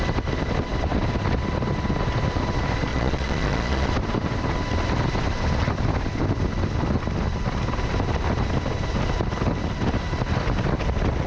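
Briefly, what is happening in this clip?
UH-60 Black Hawk helicopter running.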